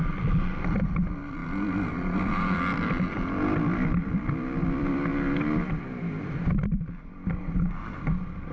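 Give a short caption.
Motocross dirt bike engine heard close up from a camera mounted on the bike, revving up through the gears and backing off again and again. Frequent knocks come from the bike hitting bumps and landings.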